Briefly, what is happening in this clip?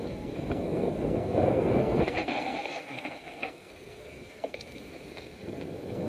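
Mountain bike riding fast down a loose gravel singletrack, heard from a helmet camera: a rushing noise of wind and tyres on stones that swells and eases with speed, with occasional sharp clicks and rattles from the bike.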